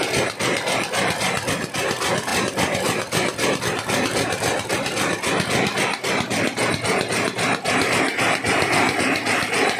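A Somet SM93 rapier weaving loom, 280 cm wide, running at speed: a rapid, even mechanical clatter, one stroke per pick as the reed beats up.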